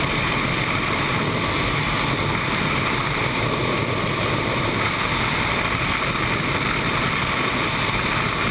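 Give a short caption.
Steady, loud rush of freefall wind blasting a helmet-mounted GoPro's microphone.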